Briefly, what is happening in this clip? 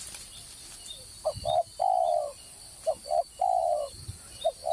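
Spotted dove (tekukur) cooing.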